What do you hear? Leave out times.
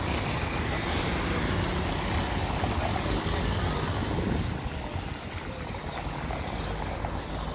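Steady outdoor road-traffic noise from passing cars, with a heavy low rumble throughout.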